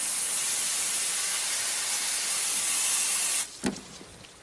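Water spraying hard onto a Toyota Tundra's sheet-metal cowl panel below the windshield: a steady, loud hiss that cuts off suddenly about three and a half seconds in, followed by a single knock. The spraying is a leak test, flooding the cowl to find where water gets into the passenger footwell.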